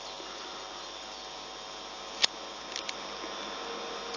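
Outdoor railway-station ambience: a steady faint hum and high insect chirring, broken by a few sharp clicks, the loudest about halfway through. Near the end a soft rush starts to build as the distant electric train approaches.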